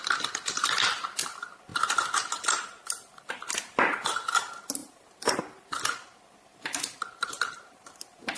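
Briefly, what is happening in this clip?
Magnet cylinders from a polar pen and 17 mm steel balls clicking and clacking together as they are snapped on and pulled apart by hand.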